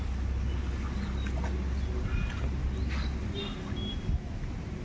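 Wind buffeting the microphone in a low rumble that eases about three and a half seconds in, with short high bird chirps and light splashing of feet wading through a flooded field.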